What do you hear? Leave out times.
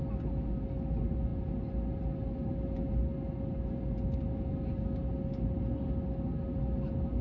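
Airliner cabin noise as the plane taxis: the engines and rolling wheels make a steady low rumble, with a steady whine held on one note above it.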